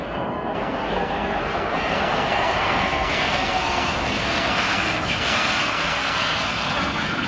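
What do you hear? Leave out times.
Business jet turbofan engines: a steady rush with a thin whine from jets landing and taxiing.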